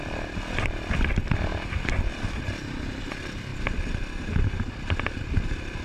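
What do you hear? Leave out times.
Yamaha dirt bike's engine running under way on a rough dirt trail, heard from a camera mounted on the bike, with a heavy low rumble and many scattered clattering knocks from the bike over the bumpy ground.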